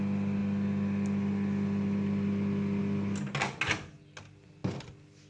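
LG microwave oven running with a steady electrical hum that cuts off just under three and a half seconds in. A few sharp clacks follow as the oven door is released and opened.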